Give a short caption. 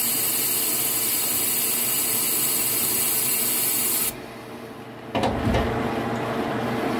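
Metal lathe running with the chuck spinning and a boring bar cutting the workpiece's bore: a steady machine hum.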